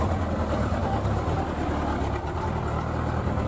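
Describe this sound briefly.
A Ragasa 4x4 truck's diesel engine running as the truck drives up a dirt track. It grows steadily louder as the truck approaches and goes past.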